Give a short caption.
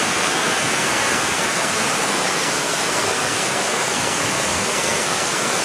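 Muddy river water rushing steadily over rocks, an even, unbroken rush.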